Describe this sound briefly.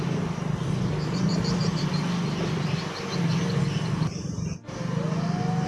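Small motorcycle engines running steadily while ridden slowly in a group.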